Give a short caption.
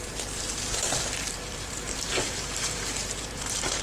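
Bare hands squishing and squeezing mashed potato, wet squelches and crackles at irregular moments.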